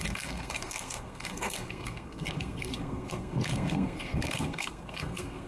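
A plastic Energen drink-powder sachet crinkling and crackling in the hands as it is torn open and its powder tipped into a cup: a scatter of small, quick crackles, with two fuller rustles about three and four seconds in.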